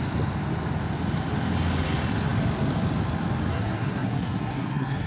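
Motorcycle riding along a city road: a steady rush of wind on the microphone over the running engine and road noise.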